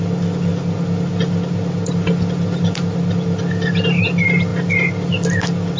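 Newly hatched chicken chicks peeping in short high cheeps, several in a row a little past the middle. A few sharp clicks are heard, and a steady low hum runs underneath.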